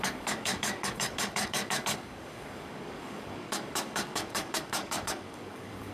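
A stone knocking on a samovar's metal tap in two quick runs of about ten sharp taps each, some five or six a second, to free a tap that is stuck and will not open.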